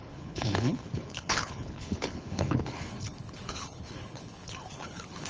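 A man murmuring and whispering an incantation into a stone cupped in his hands at his mouth, in short, irregular, breathy bursts.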